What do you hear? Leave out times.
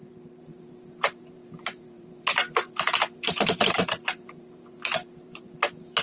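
Typing on a computer keyboard: irregular runs of keystrokes broken by short pauses, over a faint steady low hum.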